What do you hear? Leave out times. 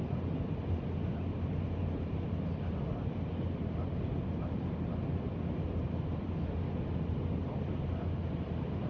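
Steady running noise inside the cabin of an N700-series Shinkansen: a constant low rumble of wheels on rail and rushing air, with no change in pitch or loudness.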